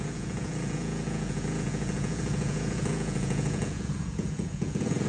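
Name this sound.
motorcycle engine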